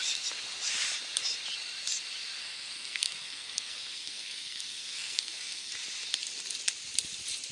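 Steady sizzling hiss of pasta frying in a cast-iron pan on a portable gas burner, with scattered pops and crackles that come more often in the second half.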